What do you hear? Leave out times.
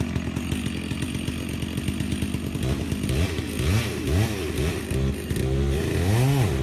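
Chainsaw cutting into a standing tree for a directional felling cut, its engine speed rising and falling over and over as it bites and clears in the wood. A John Deere compact track loader's engine runs alongside.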